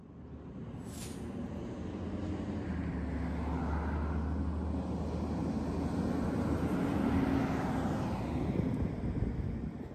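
Road traffic: a motor vehicle's engine and tyres passing on the street, building steadily louder to a peak about seven to eight seconds in, then falling away.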